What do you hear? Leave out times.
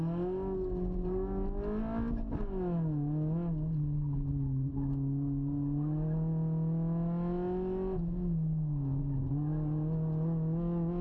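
Car engine heard from inside the cabin during an autocross run, its pitch climbing under acceleration and dropping off again and again as the driver works through the cone course.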